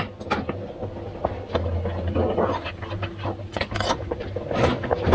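Thick mung-dal pradhaman (payasam) bubbling as it simmers in a non-stick pan, with irregular pops of bursting bubbles and the spatula scraping and knocking against the pan as it is stirred. A steady low hum runs underneath.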